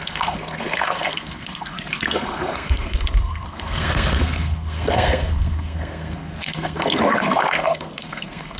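Kayak paddle strokes in the river: irregular splashes and water trickling off the blade, with a few short clicks and knocks.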